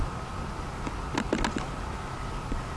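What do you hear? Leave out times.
Computer mouse clicks, about a dozen, several coming in quick pairs and clusters as double-clicks, over a steady background hiss with a faint high whine.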